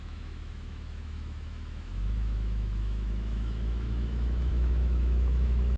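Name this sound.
rumble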